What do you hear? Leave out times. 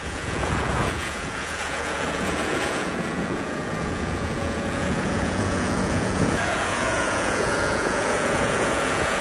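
Heavy diesel road-construction machinery working gravel, running steadily.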